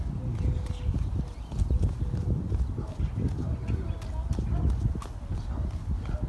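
Footsteps on a concrete sidewalk as an adult and a toddler walk, over a constant low rumble on the microphone. A child's faint babbling comes through now and then.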